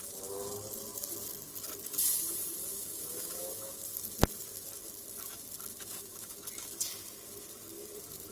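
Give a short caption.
Cassava paniyaram frying in oil in the wells of a paniyaram pan.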